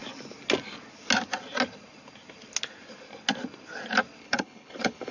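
Irregular sharp clicks and taps of a long screwdriver working the screws that fix the radio housing below the centre air vent of a BMW E36 dashboard: the tip knocking in the screw heads against metal and plastic, about a dozen times.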